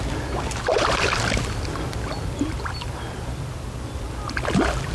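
Water splashing in two short bouts, about a second in and near the end, over a steady low rumble: a hooked trout thrashing at the surface as it is played on a fly rod.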